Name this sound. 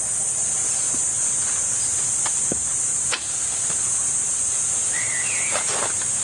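insects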